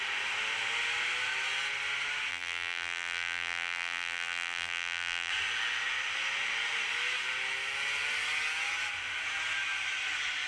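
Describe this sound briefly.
Mini moto's small engine revving up and falling back again and again as it is ridden round a track.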